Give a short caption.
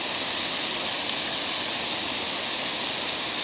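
Steady rush of river water pouring over a low dam spillway and through shallow riffles.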